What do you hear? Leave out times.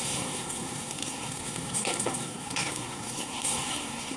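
Beaten eggs frying in an oiled metal pan on medium-low heat give a soft sizzle while a wooden spatula stirs and scrapes them. A few light clicks of the spatula against the pan come through the sizzle.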